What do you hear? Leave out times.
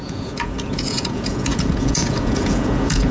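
A flat metal blade clicking and scraping as it pries loose the trim ring around the 7-inch woofer of a Starke Sound Beta7 bookshelf speaker.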